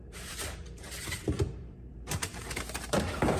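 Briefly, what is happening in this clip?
Metal sheet trays and oven racks knocking and scraping, with parchment paper rustling, as trays of pretzels are loaded into an oven. The sounds come as several separate knocks and short stretches of rustling.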